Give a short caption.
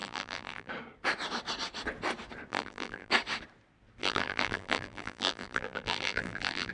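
A man sniffing hard in rapid runs of short breaths, a comic imitation of a sniffer dog following a scent.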